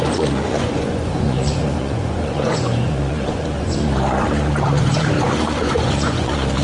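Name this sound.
motor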